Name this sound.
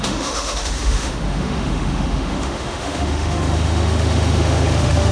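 truck engine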